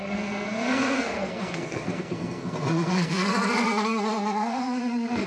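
Rally car engine revving hard as it comes through a corner and passes close by, its pitch rising and dropping several times with the throttle and gear changes. The sound cuts off abruptly near the end.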